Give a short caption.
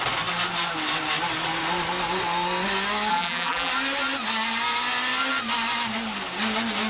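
Supercharged Lotus Exige race car engine heard from inside the cockpit at full speed on track, revving up through the gears with sharp drops in pitch at each shift and rising and falling again through the corners.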